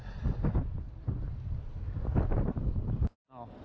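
Wind buffeting the microphone of a handlebar-mounted camera on a moving bicycle: a loud, low, gusty rumble. It breaks off for a moment a little after three seconds in and comes back quieter.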